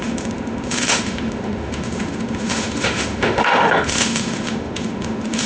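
A stack of trading cards in its plastic wrapping handled on a table: a few short crinkling, clacking strokes, the loudest a little before four seconds in.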